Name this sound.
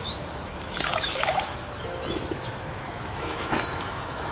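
splash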